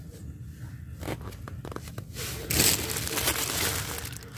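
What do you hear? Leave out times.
Plastic bag crinkling and tearing as gloved hands unwrap a small metal part.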